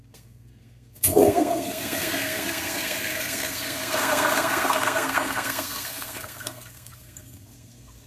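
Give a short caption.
American Standard toilet with a top-spud flush valve flushing.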